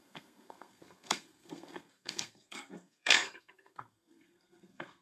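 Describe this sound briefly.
Clacks and knocks of a plate and a plastic cutting board being handled and set down on a tabletop: a handful of separate sharp knocks with light rustling between them.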